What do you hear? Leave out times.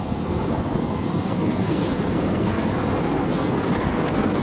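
Passenger train running along the line, the rumble of the coach and its wheels on the rails mixed with heavy wind buffeting the microphone held out at the window.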